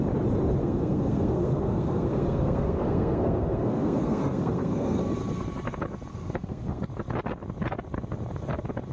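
Wind buffeting the microphone as a loud, deep rumble. It becomes gustier and more uneven after about six seconds.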